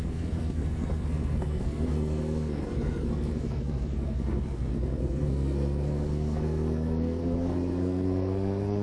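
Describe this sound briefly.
Suzuki Hayabusa's inline-four engine running under hard acceleration.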